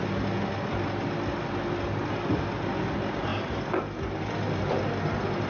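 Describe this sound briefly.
Steady whir of a portable air cooler's fan running.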